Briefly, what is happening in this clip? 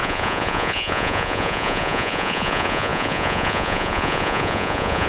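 Heavy rain falling steadily on a tent's fly, heard from inside the tent, with a few brief clicks.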